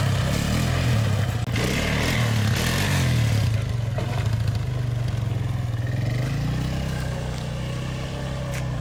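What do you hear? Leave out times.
Sport ATV engine revving hard and easing off again and again as the rider holds it up on its back wheels, the pitch rising and falling with each surge of throttle, with some clattering and scraping.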